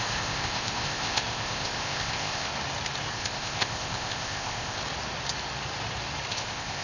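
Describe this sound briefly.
Steady rain falling, with scattered sharp drop ticks over a low steady hum.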